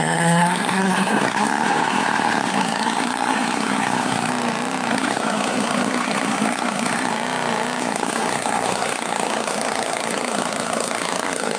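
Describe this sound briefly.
Diesel pickup truck's Duramax turbo-diesel V8 at full throttle while pulling a weight-transfer sled.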